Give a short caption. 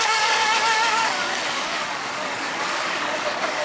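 Brushless electric motor of a Surge Crusher RC speedboat whining at high speed on the water.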